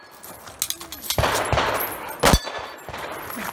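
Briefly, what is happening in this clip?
Rapid pistol fire from a Tanfoglio Stock 2: dozens of sharp shots in quick succession, often in pairs, broken by short pauses.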